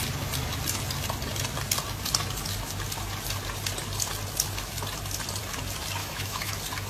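Two dogs, an adult husky and a puppy, licking an ice cream cone: faint wet lapping with many small smacking clicks over a low hum.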